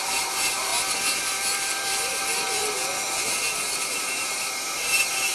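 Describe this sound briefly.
Wood lathe running with a steady motor hum and whine while a hand-held turning tool cuts the spinning wooden dowel. The cutting makes a continuous scraping hiss as the pin on the dowel's end is turned down.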